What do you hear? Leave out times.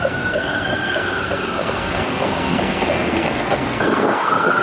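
Emergency vehicle siren over street traffic.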